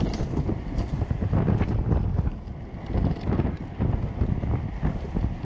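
Wind buffeting the microphone over the low rumble of a homemade electric go-kart rolling along a rough asphalt path, with irregular rattling knocks from the kart throughout.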